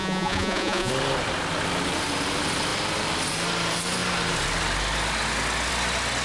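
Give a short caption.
Freight wagons rolling over a railway level crossing.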